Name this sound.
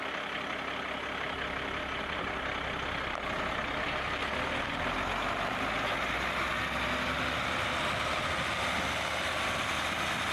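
diesel engine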